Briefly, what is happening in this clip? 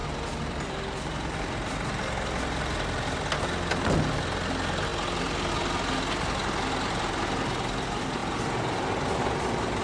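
Isuzu Forward truck's diesel engine idling steadily.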